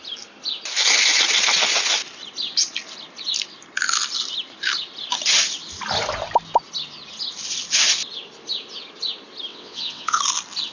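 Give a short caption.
Cheese-powdered French fries in a plastic bag: crinkling plastic and crisp crunches and clicks.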